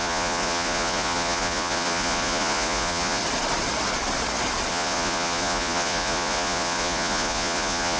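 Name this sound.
stream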